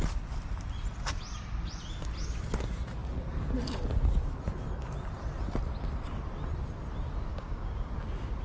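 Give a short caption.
Footsteps on pavement and irregular knocks from a handheld camera being handled, over a low rumble of wind on the microphone.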